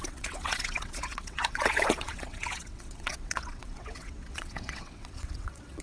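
Shallow muddy water sloshing and trickling in short, irregular spurts, with small clicks.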